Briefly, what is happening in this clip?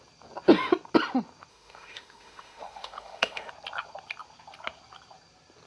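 A person eating noodles: chewing and mouth noises, with scattered short clicks of a spoon and fork against a plate.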